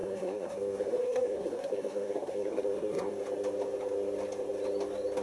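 Hoover Optima OPH714D washing machine tumbling a cotton load during its load-sensing phase: a steady motor hum with scattered knocks from the clothes dropping in the turning drum.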